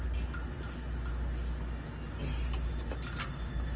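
Light metallic clicks of hand tools on a diesel engine's valve rocker adjuster during valve-clearance setting, a few scattered ticks with two close together about three seconds in. A steady low hum runs underneath.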